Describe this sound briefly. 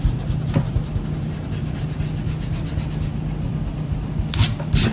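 An eraser rubbing on drawing paper to remove pencil construction lines, with light pencil strokes.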